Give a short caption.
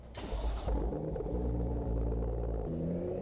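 BMW M2's turbocharged straight-six through a Remus cat-back exhaust.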